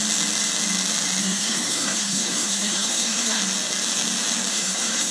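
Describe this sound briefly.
Flux-core wire-feed welding arc from a Chicago Electric Flux 125 welder converted to DC output, burning as one continuous steady sizzle with a low hum underneath.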